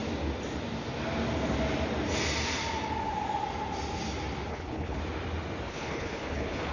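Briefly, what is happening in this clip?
São Paulo Metro train running through a curved tunnel, heard from aboard: a steady rumble of wheels on rail with wheel squeal.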